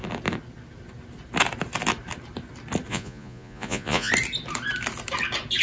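Budgerigar nibbling and scratching at a fabric chair cover with its beak and claws: faint bursts of scratchy clicks, with soft chirps mixed in during the last two seconds.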